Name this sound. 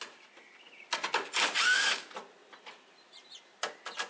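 ratchet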